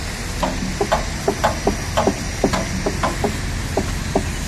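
Irregular short clicks and ticks, about three or four a second, over a steady low hum.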